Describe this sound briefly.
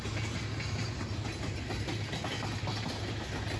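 Wheeling & Lake Erie freight train passing: the diesel locomotive's low engine hum.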